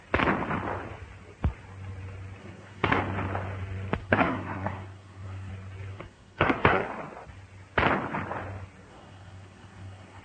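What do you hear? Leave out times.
A gunfight: about ten gunshots at irregular intervals, some in quick clusters, each one trailing off in an echo.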